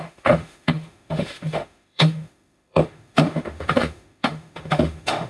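A cooking spoon knocking and scraping against a nonstick pot as spiced chicken liver masala is stirred and fried. The strokes come about two to three a second, unevenly.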